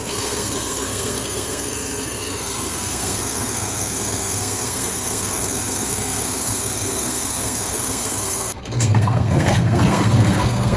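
Brastemp Luxo Linea Venezia top-loading washing machine filling with water at the start of its wash cycle, a steady hiss of water running into the tub. About eight and a half seconds in, the hiss cuts off suddenly and a louder, lower, rougher sound takes over.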